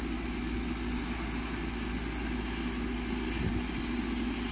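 Maxxi NDR 102L crawler combine harvester's diesel engine running steadily, an even drone with a constant hum.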